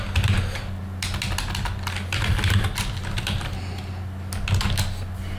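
Computer keyboard typing: irregular runs of keystroke clicks with short pauses between them, over a low steady electrical hum.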